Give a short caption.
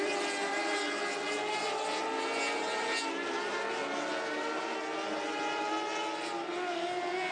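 Several Micro 600 sprint cars racing on a dirt oval, their 600 cc motorcycle engines running at high revs, the pitch rising and falling as they lift for the turns and accelerate down the straights. Cars pass close by.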